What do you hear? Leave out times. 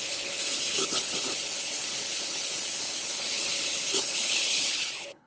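TW90 belt grinder with a surface grinding attachment running, its abrasive belt hissing steadily against a W2 steel knife blade over a steady hum, with scattered clicks and ticks as the blade is worked across the belt.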